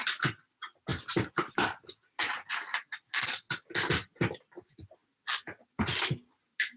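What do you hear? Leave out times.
Plastic LEGO pieces being handled and pressed together.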